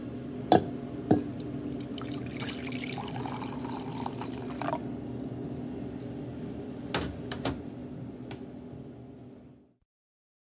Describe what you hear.
Pouring Coffee (Several Times)
pour, cup